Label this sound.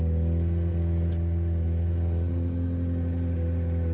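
motorcycle engine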